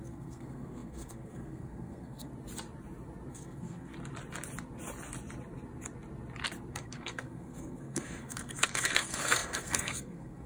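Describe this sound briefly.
Pages of a spiral-bound notebook turned by hand.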